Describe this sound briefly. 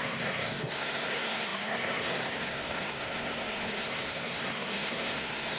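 Band sawmill's engine running steadily.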